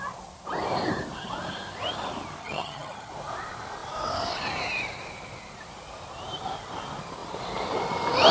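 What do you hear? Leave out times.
Battery-powered brushless RC trucks accelerating and braking on a dirt track. Their motors and drivetrains whine, rising and falling in about eight separate bursts.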